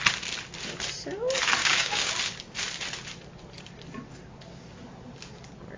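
Parchment paper crinkling as it is peeled back from a slab of set fudge, busy through the first half and then dying down to quiet handling.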